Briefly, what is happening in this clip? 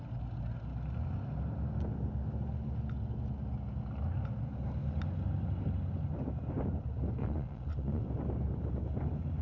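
Engines of off-road 4x4 trucks running.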